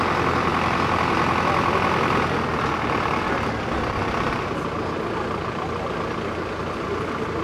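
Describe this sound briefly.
Heavy vehicle engines idling, a steady low rumble.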